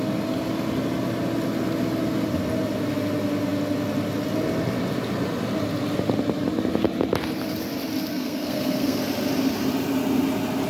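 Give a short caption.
JCB Eco Xpert backhoe loader's diesel engine running steadily under load as the machine works through deep mud, its engine note wavering slightly.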